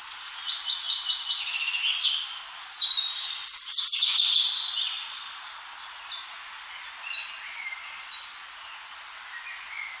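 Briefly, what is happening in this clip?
Birds chirping and singing, many short calls overlapping, with several louder spells and quieter stretches between.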